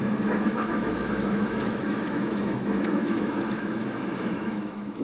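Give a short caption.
H0-scale model of an FS E464 electric locomotive hauling Intercity coaches, running past on the track.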